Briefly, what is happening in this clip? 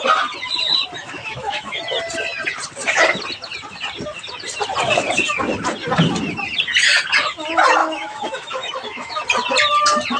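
A flock of young heritage chickens clucking and calling softly while they feed.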